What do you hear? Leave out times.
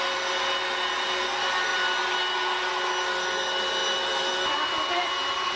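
Electric blower running steadily, pushing air through a hose into an inflatable bubble bumper ball as it fills, with a steady whine over the rush of air.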